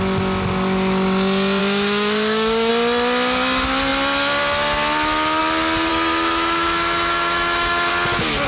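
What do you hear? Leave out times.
Legends race car's motorcycle engine at full throttle, heard from inside the cockpit.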